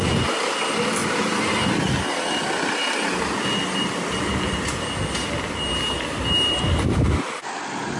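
Mercedes-Benz heavy truck's diesel engine running as the truck moves slowly toward the microphone, with a vehicle warning beeper giving short, high repeated beeps in the middle. A loud low buffet comes near the end.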